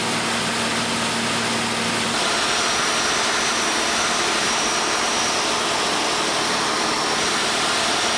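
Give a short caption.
Light aircraft's engine and propeller droning steadily, heard from inside the cabin, with its tones shifting slightly a few times.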